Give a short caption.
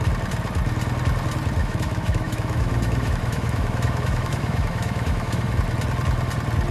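Motorbike engine running steadily at an even speed, with a low rumble underneath.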